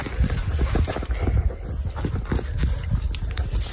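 Small trout flopping on dry grass and rock, a run of irregular slaps and taps, with wind rumbling on the microphone.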